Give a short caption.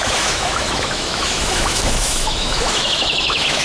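Nature ambience: many small birds chirping over a soft trickle of water.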